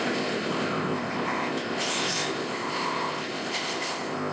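BNSF intermodal stack train rolling past, its steel wheels running on the rails with a steady rolling noise, rattle and a faint high wheel squeal.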